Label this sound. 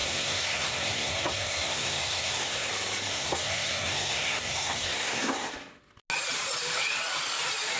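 power tools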